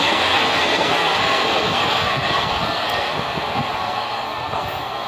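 Train with a track recording car passing at speed: the steady rumble of coach wheels running on the rails, slowly fading as the train moves away.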